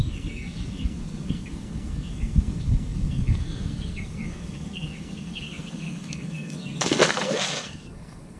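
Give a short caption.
Songbirds chirping, short repeated falling notes, over a low rumble on the microphone.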